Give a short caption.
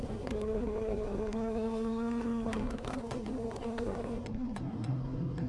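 Kawasaki Z900 inline-four engine heard from the rider's seat under way, with wind noise. The revs dip.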